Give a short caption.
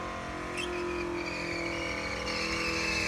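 Ford Mustang's engine held at high revs during a burnout.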